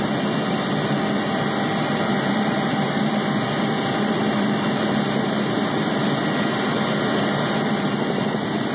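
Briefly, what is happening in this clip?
Steady engine noise of a small aircraft in flight, heard from inside the cabin.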